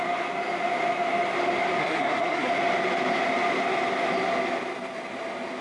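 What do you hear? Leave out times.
KTT double-deck through train running through a station platform without stopping. It approaches with a few steady high tones and rising noise.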